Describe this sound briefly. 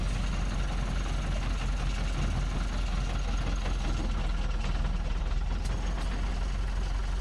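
Heavy truck's diesel engine running under load as it works a load of acacia logs up a muddy slope, its rear wheel buried in mud.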